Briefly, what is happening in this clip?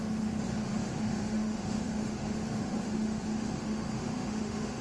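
Pellet mill running steadily with a constant hum while pet food pellets stream out of its chute into a wire mesh basket.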